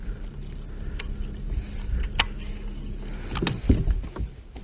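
Small aluminium fishing boat being handled: a few sharp knocks and clicks of gear against the hull over a low rumble, with a faint steady hum that stops about two-thirds of the way through.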